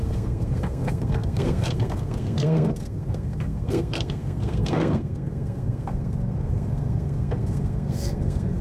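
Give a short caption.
Off-road 4x4's engine running steadily under load, heard from inside the cab as it drives through deep snow.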